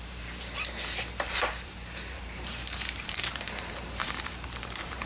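Gloved hands tearing open and crinkling the parts bag of a new distributor O-ring: a sharp rip about one and a half seconds in, then scattered faint rustling and crackling.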